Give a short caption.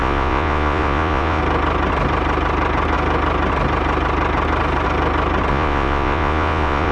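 Tractor engine running steadily at an even pace, with no change in speed.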